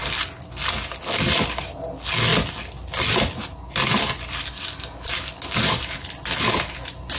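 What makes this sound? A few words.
knife chopping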